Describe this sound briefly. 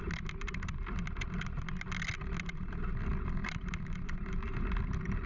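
Bike rolling fast over a dirt trail: a steady low rumble of tyres and wind, with frequent rattles and knocks from bumps in the ground.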